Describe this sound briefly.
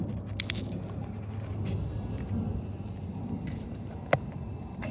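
A flat pry bar scraping and prying under 3-tab asphalt shingles as a row is taken off.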